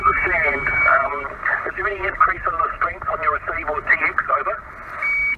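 A distant man's voice received on HF single sideband from New Zealand through the transceiver's speaker: thin and narrow-banded, with the multipath echo noted on this station's signal. A faint steady whistle sits under the voice early on, and a short tone follows just before the end.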